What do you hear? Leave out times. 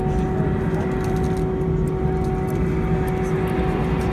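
Steady mechanical drone inside an airliner cabin at the gate: a low rumble with a constant hum, from the plane's ventilation and the engines of the machinery outside.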